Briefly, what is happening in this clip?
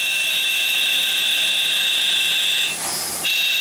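Automated CNC lathe machining a brass bar under flood coolant: a steady hiss of coolant spray and cutting.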